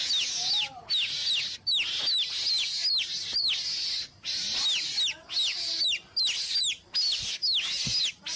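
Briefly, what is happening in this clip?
Mongoose lure call (suara pikat garangan).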